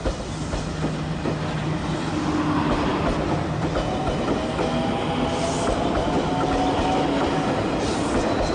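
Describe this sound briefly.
JR West 283 series limited express electric train pulling out and accelerating past.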